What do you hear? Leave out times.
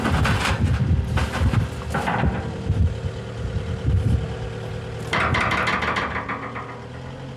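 Caterpillar 908M compact wheel loader's diesel engine running steadily while the loader arm raises and tilts the bucket.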